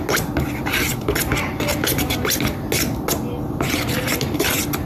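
Pink glue-and-baking-soda slime base being stirred in a plastic bowl: quick, irregular scraping and tapping of the stirrer against the bowl, with a light sticky squelch.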